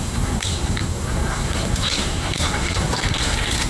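A hardcover picture book's pages being turned and handled: faint scattered paper rustles and small clicks.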